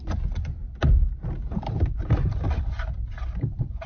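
Small plastic clicks and rustling from handling car interior trim and a wiring connector, with one sharper click about a second in.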